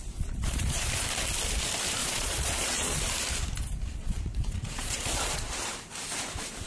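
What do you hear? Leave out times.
Brown kraft packing paper crinkling and plastic wrap rustling as they are pulled about inside a cardboard box, in irregular handfuls.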